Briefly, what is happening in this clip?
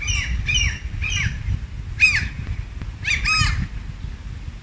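Birds calling: many short, repeated calls.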